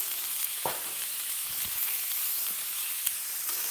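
Chopped vegetables (broccoli, onion, bell peppers) sizzling steadily on a hot Blackstone flat-top griddle, with a light knock about half a second in and a few faint ticks.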